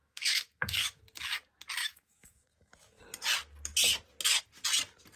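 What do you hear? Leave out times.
Hand stone scraping back and forth over a flat grinding stone (Nepali silauto and lohoro) as a coarse paste is ground.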